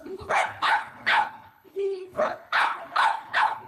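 A fox terrier barking at another dog that is pestering it: about seven short, sharp barks in two runs, three then four, with a short, lower drawn-out sound between them.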